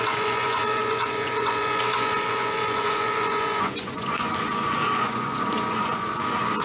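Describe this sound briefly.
Stepper motors of a large home-built gantry 3D printer driving the print head through a dry run with no filament, a steady whine of several tones with light clicks.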